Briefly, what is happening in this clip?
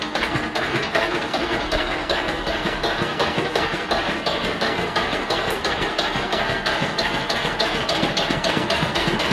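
Single-cylinder Listeroid diesel engine started on a crude oil and kerosene fuel blend: a short rising whine as it is spun over.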